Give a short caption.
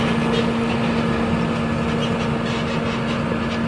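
Claas Jaguar 970 forage harvester's MAN V8 and a tractor running steadily while chopping sorghum: a constant drone with a steady hum through it, slowly fading as the machines move away.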